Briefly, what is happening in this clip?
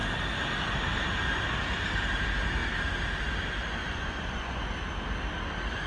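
A train running past on the rails and slowly fading, its rumble carrying a steady high-pitched whine.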